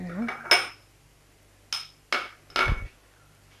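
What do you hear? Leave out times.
Glass dessert cups being set down one after another on a hard countertop.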